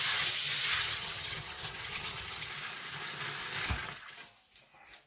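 Kitchen tap water running onto dried soybeans in a stainless steel colander while gloved hands rub and stir them in the final rinse. The tap is shut off about four seconds in, and a few faint knocks follow.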